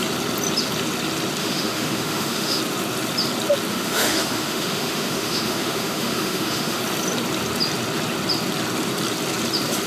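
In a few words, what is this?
outdoor ambience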